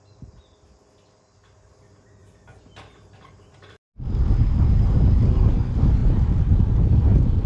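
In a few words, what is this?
wind noise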